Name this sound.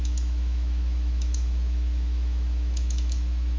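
computer mouse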